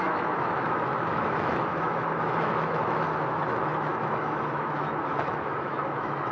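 Cabin noise of a 2019 Mustang EcoBoost (2.3-litre turbocharged four-cylinder) driving at speed: a steady engine drone under road and tyre noise, not revving up, slowly getting quieter. A single sharp click comes right at the start.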